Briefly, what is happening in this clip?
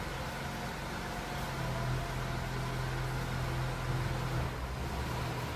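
A steady low mechanical hum.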